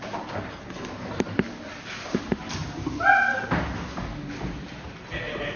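Handling noise of a stage microphone being taken off its stand through the PA: a series of sharp knocks and thumps, with a short pitched sound about two and a half seconds in, in a large hall with low voices in the room.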